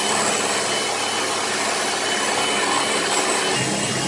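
Electric hand mixer running steadily on speed 5, its beaters whisking egg whites and sugar syrup into Italian meringue on the way to stiff peaks.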